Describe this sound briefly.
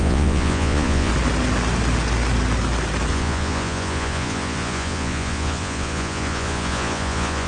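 Torrential rain pouring onto pavement and a flooded road, a dense, steady hiss.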